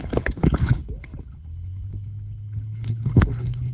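Underwater audio from a swimmer's camera: water crackling and bubbling around the lens for about the first second, then a steady low hum through the water, with a sharp click about three and a half seconds in.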